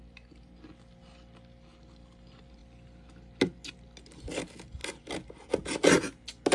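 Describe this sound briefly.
Thick freezer frost being scraped, giving short rasping scrapes.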